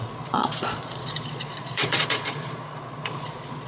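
A sharp click about two seconds in, followed by a few lighter clicks and a short light rattle, over a faint steady low hum.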